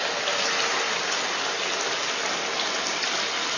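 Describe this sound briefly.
Vegetable spring rolls deep-frying in hot oil in a kadhai.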